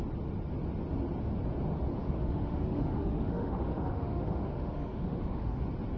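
Strong wind buffeting the microphone: a loud, steady low rumble without breaks.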